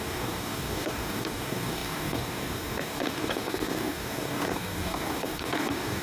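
Scattered, irregular light clicks and taps over a faint steady hiss, with small clusters around the middle and near the end.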